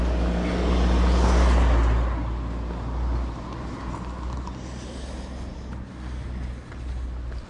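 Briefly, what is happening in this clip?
A car driving past on the street.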